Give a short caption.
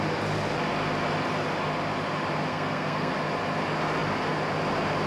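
Olive oil mill machinery running steadily inside the factory: a loud, even mechanical drone with a constant low hum.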